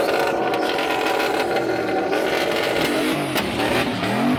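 A performance car's engine revving hard, held high at first, then blipped up and down several times near the end.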